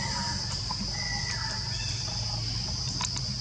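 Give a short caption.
Forest ambience dominated by a steady, high-pitched insect drone.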